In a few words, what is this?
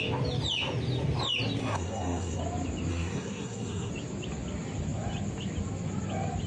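chick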